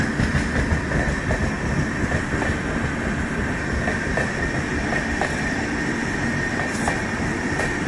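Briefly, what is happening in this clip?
Indian Railways LHB passenger coaches rolling past close by, wheels clacking over the rail joints under a steady rumble. A steady high whine from the wheels on the rails runs throughout.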